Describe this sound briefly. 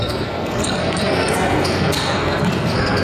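A basketball being dribbled on a hardwood court, bouncing repeatedly.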